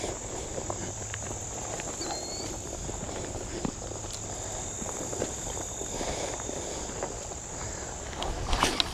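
A steady high buzz of insects in the riverside grass, with scattered light clicks and crunches. The clicks and crunches come in a louder cluster near the end.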